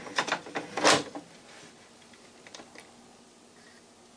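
CD tray of a Grundig FineArts CD11 CD player closing, with several clicks and one loud clunk about a second in, then a couple of faint ticks near three seconds. The tray mechanism is faulty: a mechanical fault that the owner calls a "mechanical disaster".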